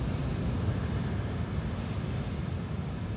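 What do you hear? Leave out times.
Rough storm surf breaking against rocky cliffs and washing over the rocks: a steady, low rushing noise, with wind on the microphone.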